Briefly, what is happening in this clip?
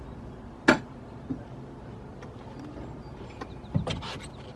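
Low, steady rumble of the tow vehicle backing the boat trailer down the ramp.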